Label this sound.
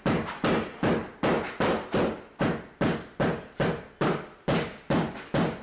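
hammer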